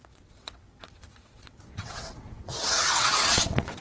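A few faint clicks, then a rushing rustle of packaging being handled, loudest for about a second near the end.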